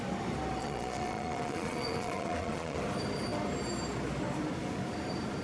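Steady rumble of city street traffic, with a faint thin squeal held for about three seconds from the start.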